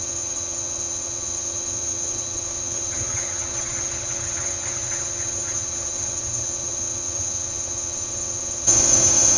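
Steady electrical mains hum from the sound system. A faint, hazy noise comes in briefly midway. The hum jumps louder just before the end.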